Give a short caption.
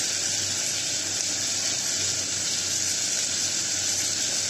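Sliced onions sizzling steadily in hot oil in an aluminium pressure cooker, frying toward light brown, with a spoon scraping against the pot now and then as they are stirred.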